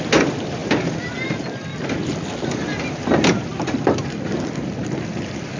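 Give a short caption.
Small lake waves lapping and splashing at the water's edge: a steady wash with a few sharper slaps now and then.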